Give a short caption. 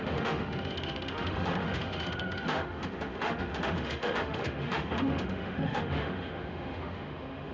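Quay crane machinery heard from inside the operator's cab as the trolley travels back from the vessel to the quay: a steady mechanical hum with several held tones, broken by frequent sharp clicks and knocks.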